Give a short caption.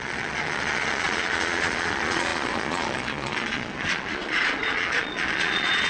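Forklift working on a steel mobile yard ramp: machinery noise builds up.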